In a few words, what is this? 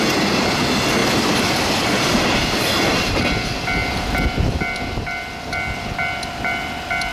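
freight train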